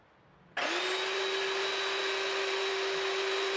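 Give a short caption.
Electric hand mixer running at a steady high pitch as its beaters whip eggs in a glass bowl. It runs in three stretches.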